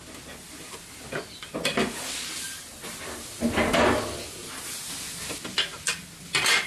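Steel rule and square handled on a wooden workbench: a series of short knocks and scrapes as they are laid on the board, slid and lifted, with the loudest clacks about three and a half seconds in and near the end.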